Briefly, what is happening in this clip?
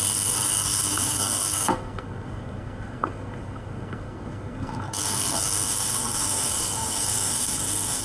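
Ultrasonic cleaner bath running in bursts.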